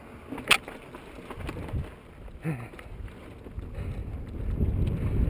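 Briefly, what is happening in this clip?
Wind buffeting the camera's microphone together with the rumble of a mountain bike's knobby tyres on a dirt singletrack descent.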